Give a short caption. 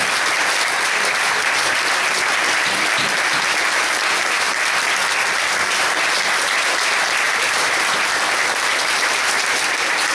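Audience applauding in a long, steady round of dense clapping.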